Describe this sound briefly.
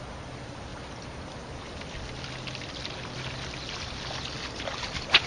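Water lapping and splashing against the hull of a small boat, over a steady low hum.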